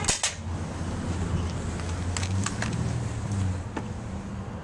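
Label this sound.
gunshot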